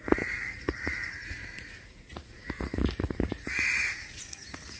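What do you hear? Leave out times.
Birds calling in short repeated calls: three close together.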